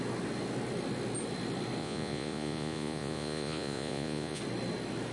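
Steady machinery noise: a constant rushing drone with a faint high whine above it, and a couple of faint clicks in the second half.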